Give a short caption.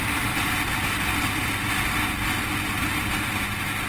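Single-cylinder motorcycle engine running at a steady cruising speed, with wind rush over the microphone.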